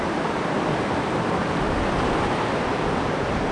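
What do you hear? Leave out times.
Mountain stream rushing steadily over rocks in a riffle.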